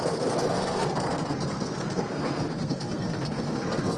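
A dense, steady din of film battle sound, a rumbling noise with crowd voices mixed in and no single sound standing out.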